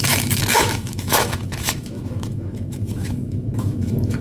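A 1990 Pro Set football card pack's paper wrapper being torn open: several sharp rips and crinkles in the first two seconds, the loudest just under a second in, then faint ticks as the cards are handled.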